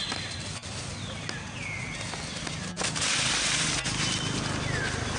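Macaques running and scuffling over dry leaf litter. There is a loud rustling burst about three seconds in, a few sharp clicks, and several short high calls that fall in pitch.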